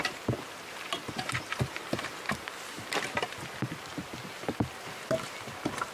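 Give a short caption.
An axe chopping firewood into thinner pieces: sharp strokes at an uneven pace, about five loud ones, with lighter knocks of wood between.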